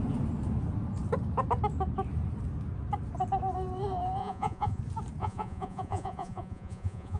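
Chickens clucking: a few short calls about a second in, a longer wavering call around the middle, then a quick run of short clucks.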